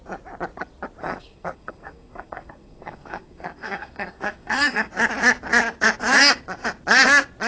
The Ducks, Reading, UK - Honey and Pretzel and me doing the chores
This is the sound of my two remaining naughty ducks, Honey and Pretzel. Sadly Bonbon is no longer with us. But as you can hear, the other two make up for it with extra quacking. Every day I give them clean water (which they destroy instantly) and some food pellets (which they sometimes eat, but sometimes they forget because they are too busy eating insects instead). I also periodically empty out their paddling pool, scrub all the poo and algae off it, and refresh it with clean water (which they destroy instantly... do you sense a theme?) They quack almost constantly and I love the sound. They have a very noisy, alarmed sort of sound which they direct at us and which you can hear here, but then also they have this little chuntering duck banter which they seem to do just between themselves. They are very rarely silent, even when they are just resting in the long grass they are muttering to each other in duck.
22 June, ~17:00